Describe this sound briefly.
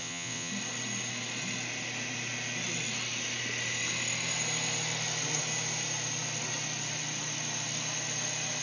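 Tiny indoor RC helicopter flying.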